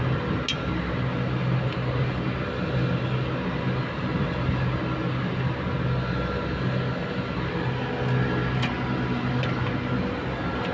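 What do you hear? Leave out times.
Steady hum of running machinery with a fixed pitch.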